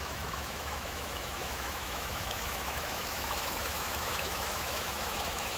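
Shallow creek water rushing steadily over rocks and a low spill beside a stepping-stone crossing.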